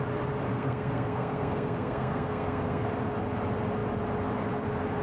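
New Holland farm tractor's diesel engine idling steadily, with a constant whine on top.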